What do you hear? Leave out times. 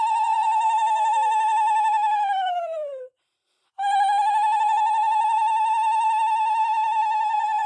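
Bengali ululation (uludhwani).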